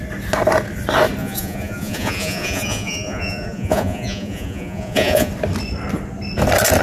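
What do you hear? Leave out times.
Potting mix being scooped with a small trowel and pressed around a plant in a plastic pot.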